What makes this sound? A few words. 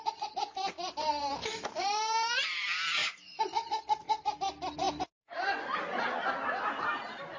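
laughter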